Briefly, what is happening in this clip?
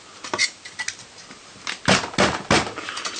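Thin tin-can sheet metal clicking and crinkling as a pointed hole punch is worked through it on a wooden board. The clicks are irregular.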